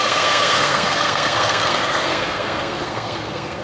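Okra sizzling in a hot steel pot as tamarind water is poured over it, a steady hiss that slowly dies down.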